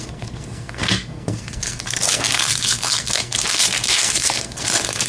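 Foil trading-card pack wrapper being torn open and crumpled by hand: a few scattered crackles at first, then a dense run of crinkling from about one and a half seconds in until just before the end.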